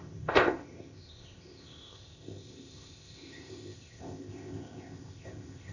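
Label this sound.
knock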